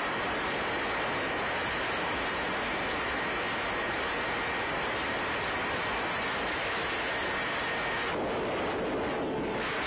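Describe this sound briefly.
BMW S1000RR inline-four sport bike at high speed: loud, steady wind rush over the microphone with a constant engine whine held at steady revs.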